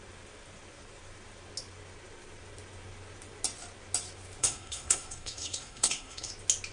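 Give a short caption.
Battered eggplant fritters (beguni) frying in shallow oil in a kadai.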